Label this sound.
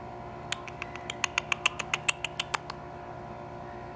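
clicking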